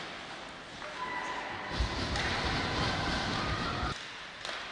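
Live ice hockey game sound in an arena: sticks, skates and puck in play around the net, with thuds over a steady crowd noise. A louder, deeper stretch in the middle stops suddenly, and the sound jumps up again near the end.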